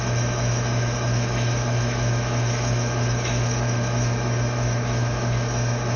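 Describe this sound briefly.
Cimbali M1 superautomatic espresso machine making a shot.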